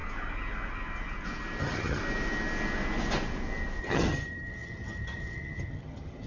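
Stockholm subway train heard from inside the car, rumbling as it slows into a station, with a high steady whine that fades out about five and a half seconds in. A single loud clunk sounds near the middle.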